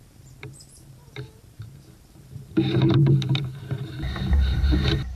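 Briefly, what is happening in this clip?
Light knocks and taps on a skin-on-frame canoe as the people in it shift about.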